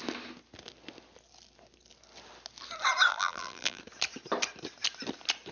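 Handling noise from a small clip-on microphone held and rubbed against a padded down jacket: scattered rustles and knocks, then a quick run of sharp clicks over the last two seconds or so.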